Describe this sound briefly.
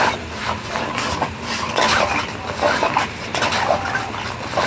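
Motorised cat toy running.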